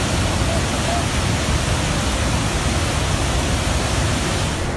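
Pykara Falls in full flood: a heavy torrent of water rushing and crashing in a loud, steady noise. The sound is cut off abruptly just before the end.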